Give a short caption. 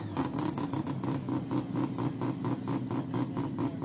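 Car engine idling with a pulsing, uneven beat, blipped up in several brief revs.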